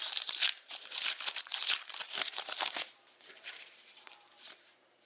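Foil wrapper of a Panini Titanium hockey card pack crinkling and tearing as it is opened, dense for about three seconds, then dying down to light rustling as the cards are handled.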